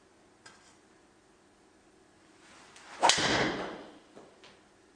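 Ping G425 MAX driver striking a golf ball off a hitting mat: one sharp, loud crack about three seconds in, with a ringing tail that fades over about a second.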